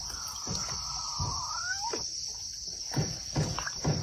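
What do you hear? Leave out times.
Steady high chirring of crickets and other insects.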